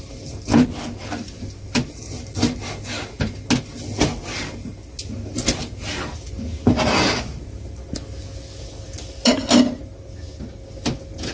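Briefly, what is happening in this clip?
Kitchen knife cutting lobster meat on a plastic cutting board: irregular taps and knocks of the blade on the board, with a couple of longer scraping sounds.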